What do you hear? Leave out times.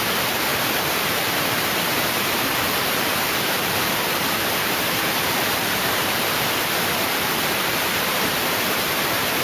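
Steady static hiss, even and unchanging throughout, with no distinct events, no rotor beat and no engine whine.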